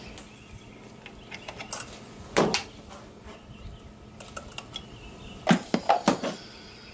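A handful of sharp metallic clicks and clinks from a wrench and cable fittings, scattered irregularly with a cluster near the end, as control cables are loosened and unhooked in a car's engine bay.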